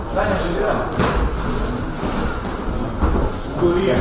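Boxers' footwork shuffling on the ring canvas, with a couple of short knocks, under faint voices in a large hall.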